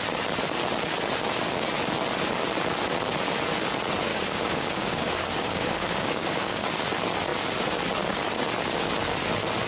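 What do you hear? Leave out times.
Steady, even hiss of rain falling on leaves and forest undergrowth.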